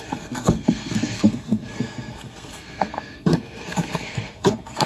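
Handling noise of bare wire jumpers being pulled, bent and repositioned in holes in a cardboard box: rustling and scraping on the cardboard with a few sharp clicks, the loudest about two-thirds of a second in.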